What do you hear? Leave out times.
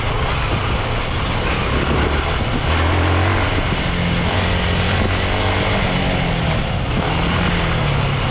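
Motorcycle engine running on a rough trail ride, its pitch rising and falling with the throttle, over a steady rushing noise.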